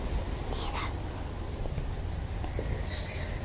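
A cricket chirping: a high-pitched, steady pulsed trill of about eight pulses a second, over a low rumble.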